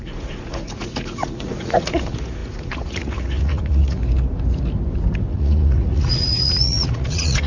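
Newborn puppy squeaking and whining, with soft wet clicks of its mother dog licking it. A thin, high squeal is held for about a second, about five and a half seconds in, followed by more short squeaks.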